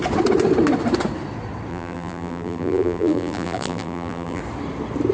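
Domestic pigeons cooing in a loft: three spells of low coos, with a few sharp clicks, the clearest a little before four seconds in.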